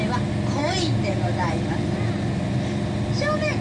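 Amphibious duck-tour bus afloat on the river, its engine running with a steady low drone.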